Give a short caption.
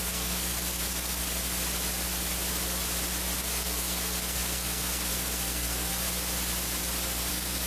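Steady electrical hiss with a low mains hum from the sound feed.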